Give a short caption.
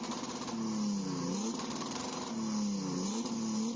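BMW car engines being revved in a string of short clips. The loudest is a white E60 BMW 5 Series, its engine note repeatedly falling and climbing again.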